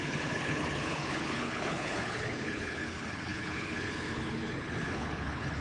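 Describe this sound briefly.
Road traffic.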